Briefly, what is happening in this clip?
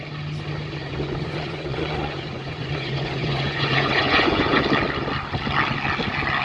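Spitfire's piston aero engine running at take-off power as the fighter runs along the strip and climbs away.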